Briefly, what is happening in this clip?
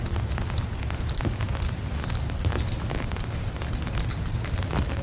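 Scattered faint clicks and crackles over a steady low hum.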